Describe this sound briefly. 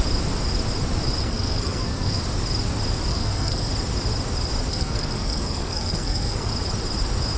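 Crickets chirping in a steady, fast-pulsing chorus.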